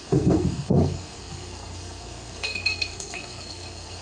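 Two dull thumps about half a second apart near the start, then a run of light ringing clinks from a metal teaspoon knocking against a spice container while a spice is scooped out.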